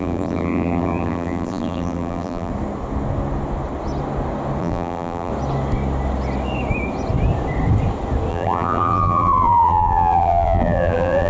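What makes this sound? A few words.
siren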